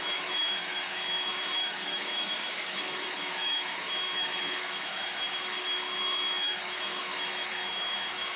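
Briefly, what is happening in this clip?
Goblin cordless stick vacuum cleaner running on high power, a steady whining motor with a fixed high tone over a rushing hiss.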